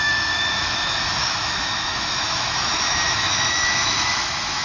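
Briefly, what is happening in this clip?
Walter M701C-500 turbojet engine running on a ground stand: a steady jet roar under a high whine that climbs slowly in pitch as the engine gradually speeds up.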